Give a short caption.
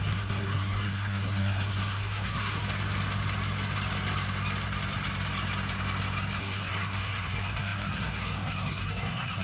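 Small crawler tractor's engine running steadily under load as it pulls a wheel hay rake through cut hay, with a steady low hum and a noisy mechanical clatter over it.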